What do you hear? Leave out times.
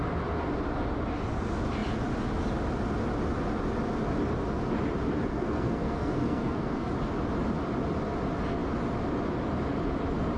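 Moscow metro Ezh3 subway car running at speed through a tunnel, heard from inside the passenger carriage: a steady, loud running rumble with a faint motor hum.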